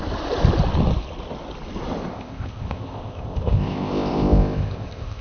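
Wind buffeting the microphone over the wash of small waves on the shore, a steady rushing noise with low gusty rumbles.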